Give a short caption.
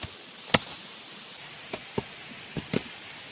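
Blade chopping wood in sharp single blows.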